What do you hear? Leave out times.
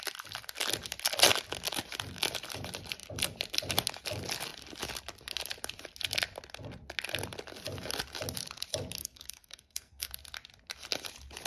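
Foil candy wrappers crinkling and tearing as fingers unwrap them.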